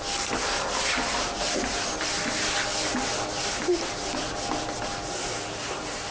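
Writing on a board by hand: faint scratchy rubbing in short strokes.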